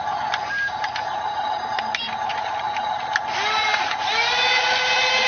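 Electric motors of radio-controlled toy construction machines (an excavator and a bulldozer) whining steadily, with small clicks of their gears. About three and a half seconds in, a second, louder whine with a higher edge joins as a machine drives harder.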